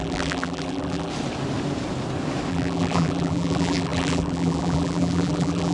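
A mass of bees buzzing steadily close to the microphone, a low wavering drone, with a few brief rustles of handling on top.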